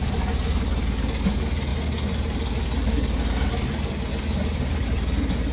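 Sailboat's auxiliary motor idling steadily at anchor, a low even hum with no change in speed.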